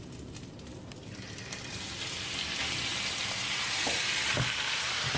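Marinated beef cubes hitting hot rendered beef tallow in a frying pan. A loud sizzle builds up about a second in and keeps going steadily, with a few soft knocks near the end.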